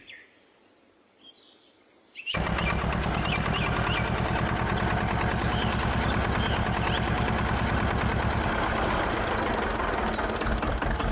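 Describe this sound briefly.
Small birds chirping and twittering.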